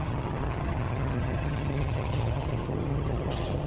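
Steady low rumble of a car driving in traffic, with a short hiss near the end from the air brakes of a city transit bus alongside.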